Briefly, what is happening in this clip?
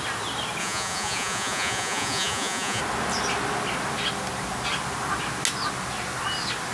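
Small songbirds chirping repeatedly in short calls.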